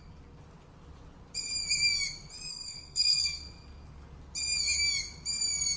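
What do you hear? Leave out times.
Tawny owl calling over and over.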